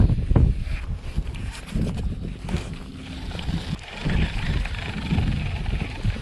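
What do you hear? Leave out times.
Gusty wind buffeting the microphone in uneven low rumbles.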